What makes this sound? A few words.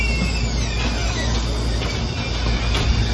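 ambient noise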